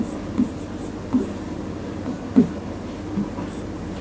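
Pen writing numbers on an interactive whiteboard: a string of short, irregular soft taps and brief scratches as the strokes are drawn.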